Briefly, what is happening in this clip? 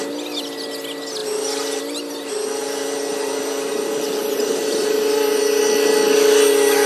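A flatbed tow truck's winch and engine working under load to drag a mud-stuck Chevrolet Equinox up onto its bed.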